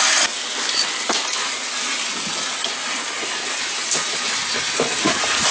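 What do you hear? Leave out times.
Water gushing steadily.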